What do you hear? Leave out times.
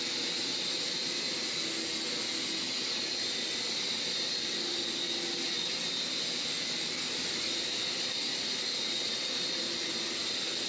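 World Tech Toys HeliCommand micro RC helicopter's electric motors and rotors whirring in flight: a high, steady hiss with a faint low hum that comes and goes.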